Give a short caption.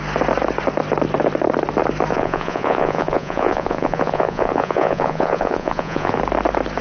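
Fireworks crackling: a dense, unbroken stream of rapid small pops and crackles, over a steady low electrical hum.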